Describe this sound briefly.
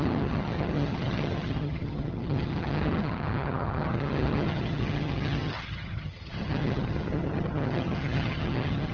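Loud wind rushing over the microphone during a ski descent, mixed with skis sliding on groomed snow.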